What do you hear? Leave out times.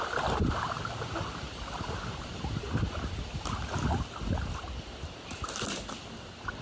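Rubber boots wading through shallow lake water.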